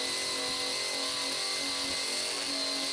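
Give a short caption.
Eastwood Contour SCT electric surface conditioning sander running steadily with a high whine, its abrasive drum grinding old paint off a car's sheet-metal body panel.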